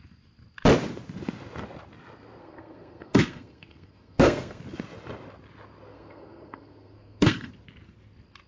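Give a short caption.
Cutting Edge 'The Jaws' 500-gram 9-shot firework cake firing its shots one after another.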